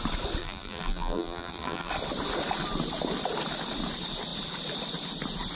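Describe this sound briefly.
A steady, high insect drone runs throughout.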